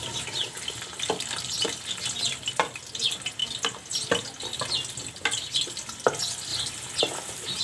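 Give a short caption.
Sliced onions sizzling in hot oil in an aluminium pot as they are scraped in from a plate, with a wooden spoon clicking and knocking against the plate and pot rim.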